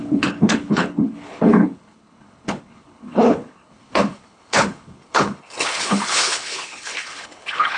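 About ten sharp knocks of wood against stone as the wooden handle is worked into its socket in the upper millstone of a hand-made stone quern, followed by a wet, splashy pour from about six seconds in as soaked beans are ladled onto the stone for grinding.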